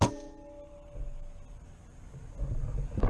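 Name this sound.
air rifle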